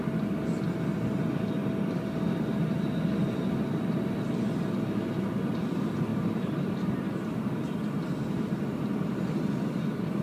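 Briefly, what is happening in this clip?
Steady tyre and road noise inside the cabin of a Renault ZOE electric car driving along, with faint steady tones above the noise and no engine.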